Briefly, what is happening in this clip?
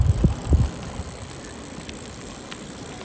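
Folding bicycles rolling along a wet tarmac road.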